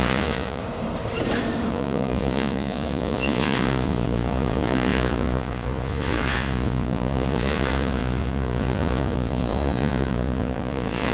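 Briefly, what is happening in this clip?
Long freight train rolling around a tight curve: a steady low rumble of locomotives and cars.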